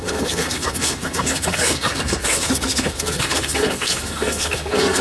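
A dog growling and snarling through bared teeth, over a constant rustling crackle.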